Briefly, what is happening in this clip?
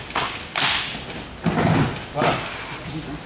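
Slaps and thuds of an aikido exchange on the mats.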